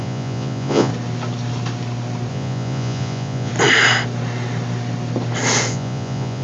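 Steady low room hum with three short, noisy breaths from a person, about a half, three and a half and five and a half seconds in; the one about three and a half seconds in is the loudest.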